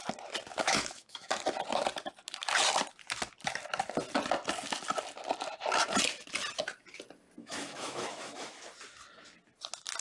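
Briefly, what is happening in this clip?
Plastic wrap and foil wrapper of a Panini Obsidian soccer card box being torn open and crinkled by hand, in irregular rustling bursts.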